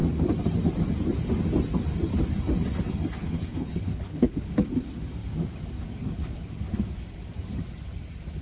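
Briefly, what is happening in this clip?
Narrow-gauge passenger train running, heard from a carriage window: a steady rumble with wheels clattering over rail joints and points. It eases off as the train slows into a station.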